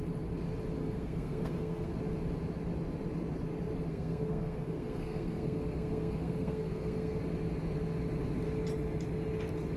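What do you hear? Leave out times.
Steady cabin drone inside an Airbus A340-600 on the ground with its four Rolls-Royce Trent 500 engines running at low power: an even rushing noise with a steady low hum and a higher steady tone above it.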